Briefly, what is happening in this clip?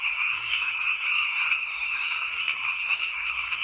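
A dense, unbroken chorus of calling animals, the steady night ambience of many callers at once, with no change in level.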